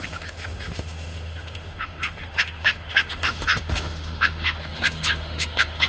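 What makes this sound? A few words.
duck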